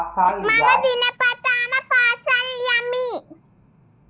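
A child singing a short line of evenly paced, held notes, the last one drawn out and ending about three and a half seconds in. It follows a moment of the child speaking.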